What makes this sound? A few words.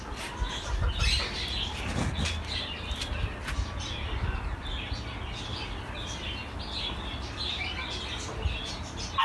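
rooster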